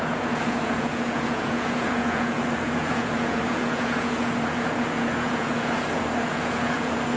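Tour boat's engine running at a steady pitch, a constant hum over an even rush of noise.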